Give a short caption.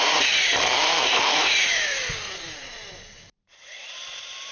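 Toy electric screwdriver's small motor and plastic gears running hard on 15 to 20 volts from a bench power supply, overpowered, clattering with rapid clicks as it drives plastic screws.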